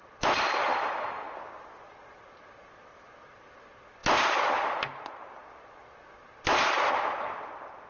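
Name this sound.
pistol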